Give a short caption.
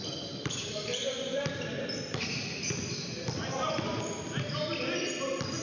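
A basketball being dribbled on a gym floor during play, with voices and echo from a large hall.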